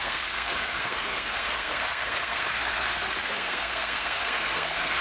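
Water squirted from a squeeze bottle into a hot cast iron skillet of diced sweet potatoes, sizzling steadily as it turns to steam.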